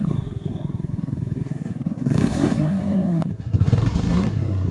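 Hero motorcycle with a loud aftermarket exhaust, ridden slowly. It runs at low revs with distinct exhaust pulses, then is revved up about two seconds in and again a little later, with a brief drop in between.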